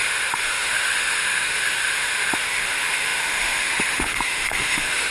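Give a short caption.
Waterfall water rushing steadily close to the camera.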